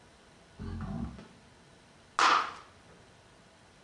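Two dyed hard-boiled eggs struck together once in an egg fight: a single sharp shell-on-shell knock about two and a half seconds in. It comes after a faint low sound about a second in.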